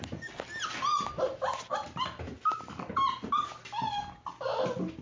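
Young puppies whining and yipping in a rapid string of short, high calls that drop in pitch, with a few light clicks in between.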